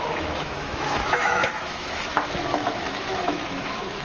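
Pork cubes and their cooking liquid sizzling and bubbling in hot oil in a non-stick pan, stirred with a wooden spatula that clicks now and then against the pan. The pork's cooking water is being boiled down.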